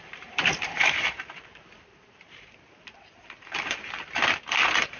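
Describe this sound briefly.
Plastic spice packet crinkling in a few short bursts as it is handled and opened by hand.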